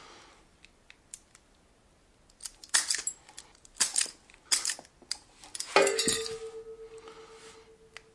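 Wire stripper clicking and snapping as it strips insulation off ceiling fan wires, several sharp clicks. About five and a half seconds in, one louder metallic clack is followed by a ringing tone that fades over a few seconds.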